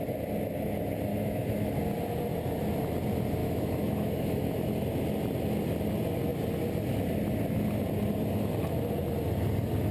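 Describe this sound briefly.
Light aircraft's piston engine and propeller running loud and steady in cruise flight, heard from a camera mounted outside on the airframe.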